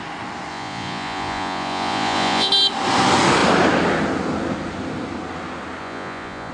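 A car passes close by, its road and engine noise swelling and then fading away, with two short horn toots just before it is at its loudest.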